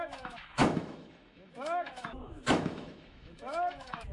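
Precision rifle fired three times from a barricade, about two seconds apart, each shot a sharp loud crack. Between the shots come short tones that rise and then fall.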